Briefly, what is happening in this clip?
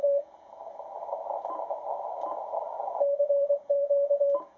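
Morse code (CW) signal received on an HF ham transceiver: a steady tone of about 600 Hz keyed on and off in dots and dashes over receiver hiss.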